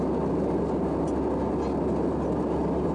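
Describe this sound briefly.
Steady cabin noise of an Airbus A320-216 in cruise: the CFM56 engines' hum and the rush of air past the fuselage, heard inside the cabin. It is loud and unchanging, with a low drone beneath the rushing.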